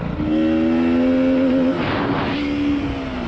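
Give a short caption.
Motorcycle engine running as the bike is ridden along, with wind noise on the microphone.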